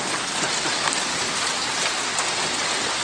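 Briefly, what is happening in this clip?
Steady rain falling on pavement and lawns, an even hiss with no thunder standing out.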